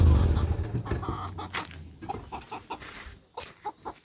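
A motor vehicle's low engine hum fades away over the first second, then chickens cluck in short, scattered calls.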